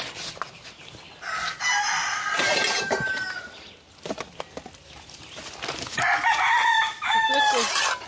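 A rooster crowing twice, each crow about two seconds long and slowly falling in pitch at the end, with a few light knocks just before the first.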